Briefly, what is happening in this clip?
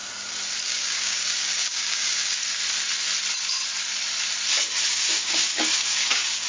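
Marinated tofu cubes frying in hot oil in a nonstick frying pan.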